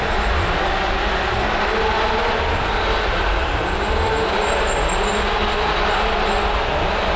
Sudeikių sen., Lithuania, woodcutters
mechanical woodcutters chorus in the forest's ambience
Voverynė, Lithuania, 30 September 2015, 11:45